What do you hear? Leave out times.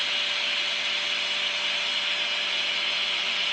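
Grinder with a thin 1/16-inch cutoff disc running at speed and cutting into a steel coil spring, a steady motor whine with a harsh grinding hiss.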